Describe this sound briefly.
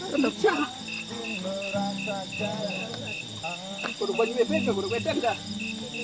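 Crickets chirping steadily at night.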